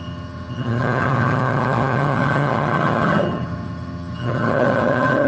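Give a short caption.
ProtoTrak TRM CNC bed mill jogging its table under power.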